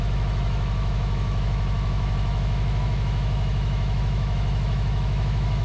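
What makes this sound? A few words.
car engine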